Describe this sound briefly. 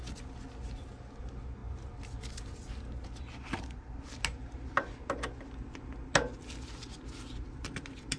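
Scattered metallic clicks and clinks of hand tools and screws while an oil burner's igniter is unscrewed and lifted off.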